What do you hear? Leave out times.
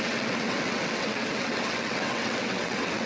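Jacquard knitting machine running steadily, a constant even mechanical clatter and whir with no starts, stops or changes.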